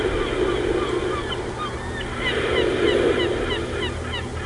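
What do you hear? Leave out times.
A flock of birds calling.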